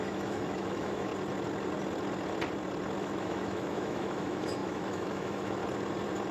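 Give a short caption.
Metal lathe running at a steady speed, its spindle and chuck turning a gear blank, giving an even mechanical hum.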